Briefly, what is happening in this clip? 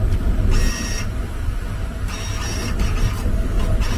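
Motorized shower-card reader pulling in a card, reading it and pushing it back out.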